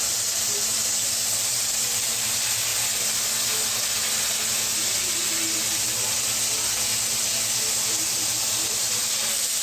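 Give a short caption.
Marinated beef slices sizzling in hot oil in a wok.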